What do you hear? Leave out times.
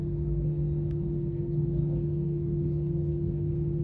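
Cabin noise of an Airbus A320-family airliner taxiing after landing: the engines and air system make a steady hum, with two unbroken low tones over a rumble.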